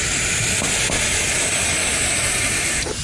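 Indian rock python giving one long defensive hiss that stops about three seconds in, with two faint clicks about a second in.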